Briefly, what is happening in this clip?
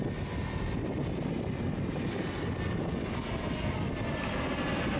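Twin-engine jet airliner (a Boeing 737) passing low overhead on its landing approach.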